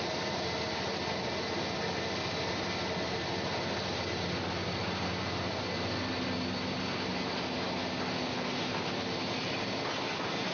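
An airport baggage tug towing a train of baggage carts rolls past close by about halfway through, over a steady jet whine from the aircraft on the apron.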